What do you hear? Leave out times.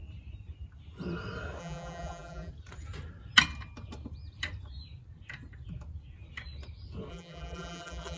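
Small metal clicks and taps of a drain bolt being threaded back into a scooter's gear case and snugged with a 10 mm socket.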